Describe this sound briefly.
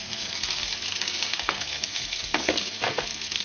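Unpeeled garlic cloves and strips of green pepper sizzling steadily in hot oil in a frying pan, with a few sharp clicks here and there.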